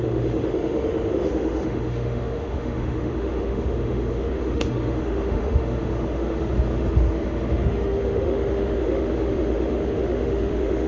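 A machine running steadily, with a low throb that pulses about once a second, and a single sharp click about four and a half seconds in.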